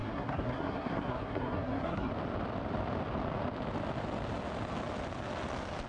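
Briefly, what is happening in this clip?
Heavy rain pelting a tent, heard from inside.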